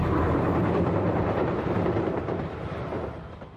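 JR Shikoku 2000 series diesel multiple unit passing close by on a steel girder bridge: a loud rush of wheel and rail noise with clattering, loudest about half a second in, then fading quickly as the train goes past.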